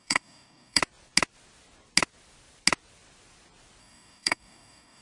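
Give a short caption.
Computer mouse button clicks, ten in all, spaced irregularly and some in quick pairs. Each is a short double tick of press and release.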